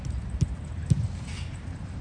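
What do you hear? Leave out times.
Footballs being kicked and played on an artificial turf pitch during a passing drill: about half a dozen sharp thuds at uneven spacing, over a steady low rumble.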